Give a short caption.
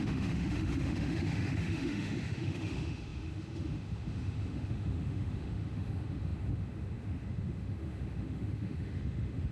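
Florida East Coast Railway intermodal freight cars rolling past: a steady rumble of wheels on rail with a thin high wheel squeal and a few sharp clicks.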